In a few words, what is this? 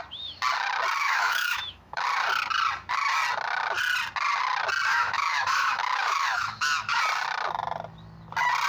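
crane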